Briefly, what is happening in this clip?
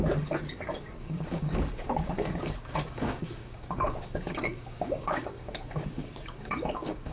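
Vodka glugging out of an upended glass bottle as a man chugs it, with a quick, irregular run of gulping swallows.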